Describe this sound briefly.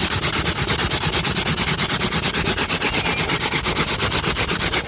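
Hand-drill friction fire: a hazel spindle spun back and forth in the socket of a dry bay laurel hearth board, a steady dry grinding of wood on wood.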